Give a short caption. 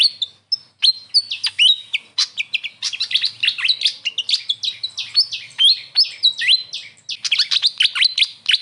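Grey fantail singing.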